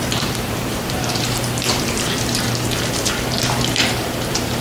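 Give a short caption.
A spatula mixing a thick, wet mashed-potato mixture in a pot: faint soft squelches and scattered light ticks against the pot, over a steady low hum.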